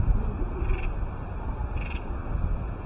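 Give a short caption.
Low outdoor rumble of wind.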